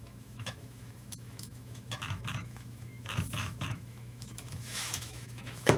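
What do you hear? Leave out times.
Gloved hands flipping through a stack of Topps Chrome Sapphire trading cards.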